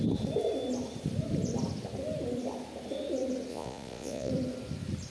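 Pigeons cooing, a series of low, soft coos, with a few faint high chirps above them. There is a brief low rustling noise at the very start.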